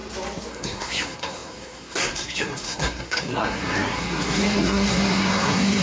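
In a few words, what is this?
voices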